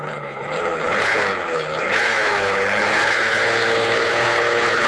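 West Bend two-stroke kart engine, just caught. Its revs swing down and back up over the first two seconds, then it runs on steady and loud.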